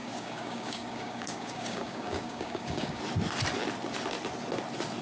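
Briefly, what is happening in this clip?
Hands rustling and pressing a paper-towel layer down into a cardboard shipping box: soft crinkling with scattered light taps.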